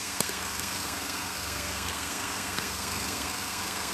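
Steady faint background hum and hiss, with a faint click about half a second in and another later.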